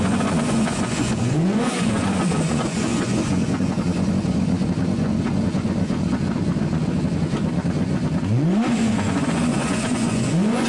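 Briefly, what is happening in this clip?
Tuned Renault 5 Turbo 2's turbocharged four-cylinder free-revving at a standstill.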